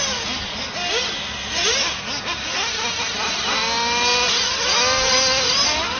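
Several nitro RC truggies' small two-stroke glow engines revving hard, each one's pitch rising and falling again and again as they accelerate and brake around the track, several at once overlapping.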